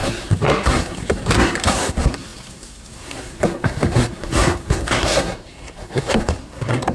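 Felt-faced plastic front wheel-well liner of a 2016 Honda HR-V being pulled back and worked loose by hand: an irregular string of scrapes, rustles and sharp knocks.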